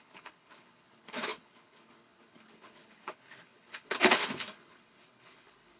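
A cat climbing into a cardboard box: the cardboard rustles and scrapes in two short bursts, about one and a half seconds in and a louder one around four and a half seconds in, with a few light taps in between.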